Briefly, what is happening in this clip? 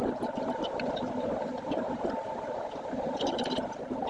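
Kitchen knife slicing goat liver on a wooden board, the blade giving scattered sharp clicks against the board over a steady rushing background noise.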